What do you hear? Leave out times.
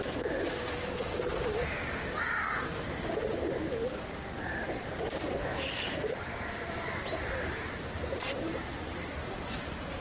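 Pigeons cooing over quiet outdoor ambience, with a few sharp clicks.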